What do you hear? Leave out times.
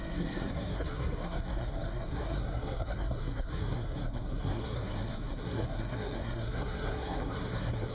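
Suzuki V-Strom motorcycle engine running under way, a steady hum whose pitch shifts a little now and then as the speed changes, over a continuous rush of wind and road noise.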